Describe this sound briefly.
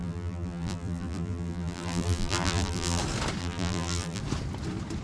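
Strong wind buffeting a hot tent, heard as a steady low rumble, with scattered short rustles and clicks.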